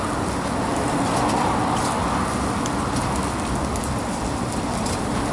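Fish grilling over charcoal: a steady sizzling hiss with many small crackles and pops scattered through it.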